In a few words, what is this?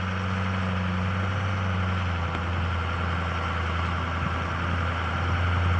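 truck engine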